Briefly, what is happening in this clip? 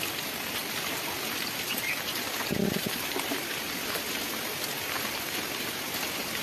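Steady light rain falling on wet ground and puddles.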